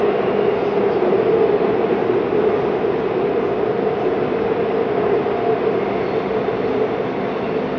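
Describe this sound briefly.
Shinbundang Line electric train running at speed through a tunnel, heard from inside the car.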